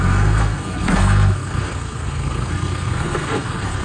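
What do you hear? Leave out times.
Toyota Land Cruiser 80-series 4x4's engine working under load as it crawls over rocks, with a steady low rumble that swells in heavier surges several times. A few sharp knocks stand out over it.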